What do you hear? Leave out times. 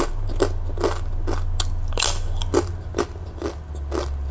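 Close-up crunching and chewing of a crisp toasted sesame rice cracker (bánh đa) eaten with green mango salad.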